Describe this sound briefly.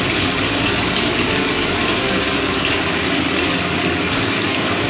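Rohu fish steaks sizzling steadily as they shallow-fry in hot oil in a kadai.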